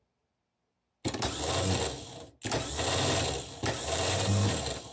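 Starter motor from a 1974 BMW R90/6 airhead, bench-run off a jump pack and spinning freely with no load. It whirs with a steady low hum, starting about a second in, breaks off for a moment, then runs again until it cuts off near the end. The owner judges that it sounds okay.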